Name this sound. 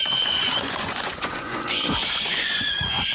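animal calls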